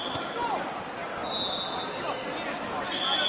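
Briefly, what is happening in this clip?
Echoing hubbub of a busy wrestling tournament hall: many voices talking and calling out at once, with a few sharp knocks.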